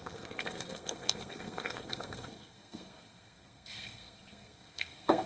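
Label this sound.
simmering curry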